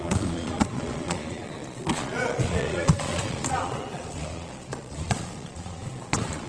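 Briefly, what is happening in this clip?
A basketball being dribbled on a hardwood gym floor, with sharp bounces at irregular intervals.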